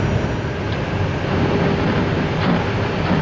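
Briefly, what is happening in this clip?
Airbus A320 rolling out on the runway after landing, heard from the cockpit: a steady rumble of the wheels on the runway.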